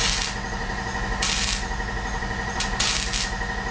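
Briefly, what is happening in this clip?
Welding on a steel truck frame: the arc crackles steadily over a constant electrical hum.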